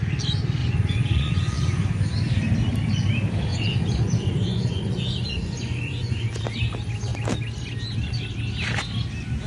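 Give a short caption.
Tropical forest ambience: many small birds chirping and twittering densely over a low steady rumble.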